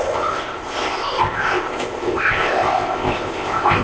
Court-St.-Étienne, Belgique - Defalque school
Defalque school, young children are playing on the playground, waiting for their parents to come.
Court-St.-Étienne, Belgium, 18 September 2015, 15:50